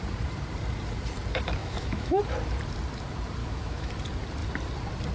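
Chopsticks stirring in a plastic self-heating hot pot bowl, with a few faint clicks, over a low steady rumble. A brief rising hum of voice about two seconds in.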